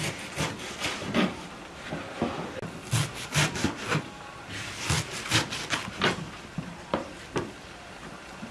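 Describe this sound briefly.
Large kitchen knife chopping a pile of fresh green herbs on a wooden cutting board: irregular knocks of the blade on the wood, in quick clusters, with the rustle of the leaves.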